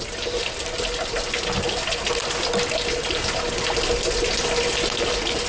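A small wall fountain: a thin stream of water falling from a spout into a stone basin, splashing and trickling steadily with many small drips.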